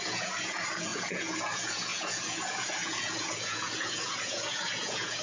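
Small waterfall: thin streams of water falling from a rock overhang and splashing steadily into the pool and rocks below. A brief knock sounds about a second in.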